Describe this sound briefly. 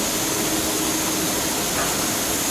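Standing class 52 steam locomotive hissing steadily, a constant rush of escaping steam with a faint hum underneath.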